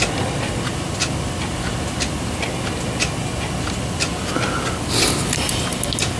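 A clock ticking faintly and evenly, about once a second. Near the end come a few quicker clicks and a brief rustle as the clock movement is handled.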